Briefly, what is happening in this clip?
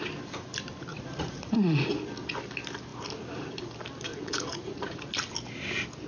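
Close-miked chewing of chicken Alfredo pasta, with many small wet mouth clicks and smacks.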